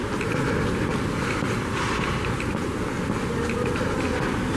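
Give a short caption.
Footsteps on a paved sidewalk, a run of small irregular steps and ticks over a faint steady background of city street noise.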